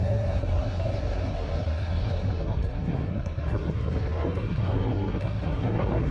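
Motorcycle engine running as the bike rides slowly through city traffic, heard from a helmet camera as a steady low rumble.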